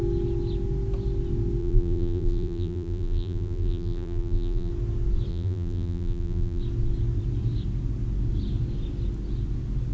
selscheid, church, bells
At the Saint-Amand chapelle in Selscheid. The ambience of the small town and the sound of the bells.
Selscheid, Kirche, Glocken
Bei der St. Armand-Kapelle in Selscheid. Die Umgebung der kleinen Ortschaft und das Läuten der Glocken.
Selscheid, église, cloches
À l’église Saint-Amand de Selscheid. L’atmosphère de la petite ville et le son de cloches.
Project - Klangraum Our - topographic field recordings, sound objects and social ambiences